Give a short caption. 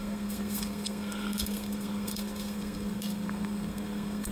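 Small hand tools clicking and tapping at a perfboard while a bare wire ground bar is fitted.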